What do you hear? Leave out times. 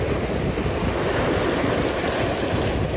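Ocean surf.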